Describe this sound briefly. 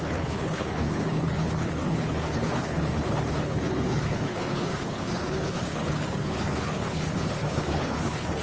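Long-tail boat's engine running steadily at cruising speed, a loud low drone with a constant pitch, over a steady rush of wind and water.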